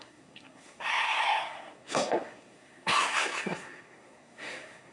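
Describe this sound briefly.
Two loud breathy blows.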